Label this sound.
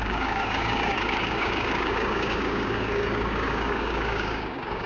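tractor engine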